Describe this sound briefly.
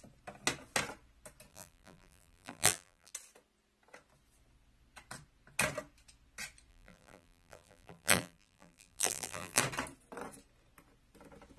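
Irregular clicks, snaps and short scrapes as retaining tabs are pulled one by one out of a picture frame, with a faint steady hum beneath.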